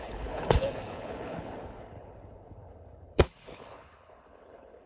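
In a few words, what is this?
shotgun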